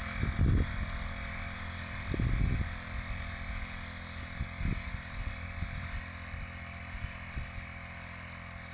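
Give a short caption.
Four-stroke backpack power sprayer engine running steadily while it blows out a spray mist, fading as it moves away.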